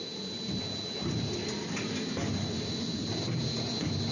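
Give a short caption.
Plastic bottle blow moulding machine running through its cycle: a steady hum with a high whine under it, clunks of the mould and clamp moving, and several short, sharp blasts of compressed air hissing out.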